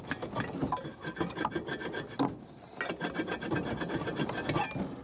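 Hand socket ratchet clicking rapidly in back-and-forth strokes as it turns a bolt into the wooden stand, with a short pause near the middle.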